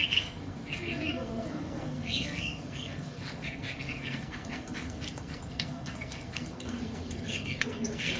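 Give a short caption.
Young lovebird chirping over and over in short calls while it is fed from a syringe.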